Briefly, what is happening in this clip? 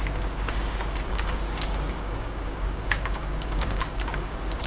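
Typing on a computer keyboard: irregular runs of key clicks with short pauses between them, over a faint steady low hum.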